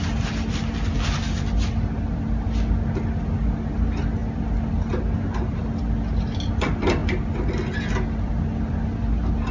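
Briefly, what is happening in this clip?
Steady low hum of laboratory equipment with a constant droning tone.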